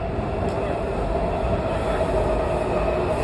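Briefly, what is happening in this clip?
Washington Metro subway train running along the platform: a steady rail rumble with high, sustained wheel-squeal tones.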